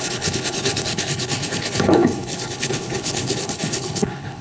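A brush scrubbing solvent around the forcing cone of a Taurus 856 revolver, in quick, even back-and-forth strokes. There is a brief louder knock about two seconds in. The scrubbing stops shortly before the end.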